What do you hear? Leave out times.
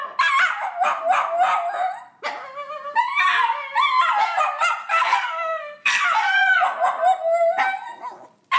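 Cairn terrier and Jack Russell terrier howling: a long run of wavering howls mixed with short, sharp cries, broken by a few brief pauses.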